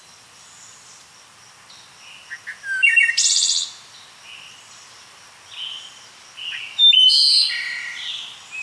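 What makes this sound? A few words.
bird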